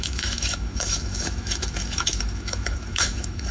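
Paper banknotes being handled and tucked into a cash envelope in a binder: soft rustling with light ticks and one sharper click about three seconds in.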